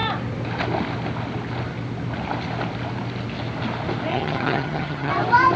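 Splashing of a child swimming backstroke in a pool, arms slapping the water. High children's voices call out briefly just after the start and again, louder, near the end.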